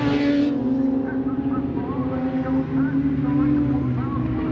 British Superbikes 2004 ... Qualifying ... part two ... Edwina's ... one point stereo to minidisk ...
Leicester, UK, 17 July 2004